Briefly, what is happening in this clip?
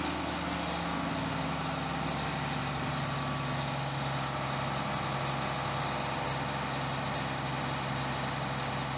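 Detroit Diesel Series 60 six-cylinder diesel of a Terex TA35 haul truck running.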